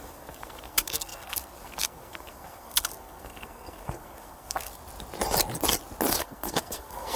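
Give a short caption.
Close-miked eating of spicy ramen mixed with Chapagetti noodles.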